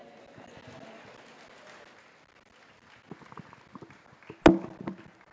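A held sung note fades out at the start, leaving quiet room ambience in a reverberant hall with a few faint ticks. A single sharp knock comes about four and a half seconds in.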